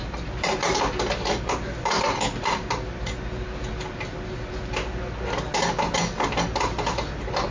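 Light metallic clicking and tapping as a metal cover plate and its screws are fitted onto a steel electrical junction box. The clicks come in two bursts.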